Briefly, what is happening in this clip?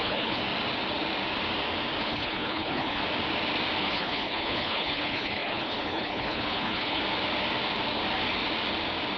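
SATAjet 4000 paint spray gun hissing steadily as compressed air atomises the paint, with a steady rush of booth air beneath.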